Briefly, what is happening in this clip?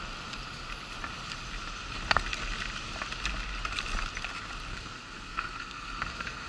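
Wheelchair rolling over brick and asphalt paving.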